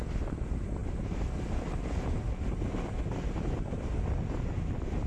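Waterfall rushing, mixed with wind buffeting the microphone: a dense, steady low rumble with no distinct events.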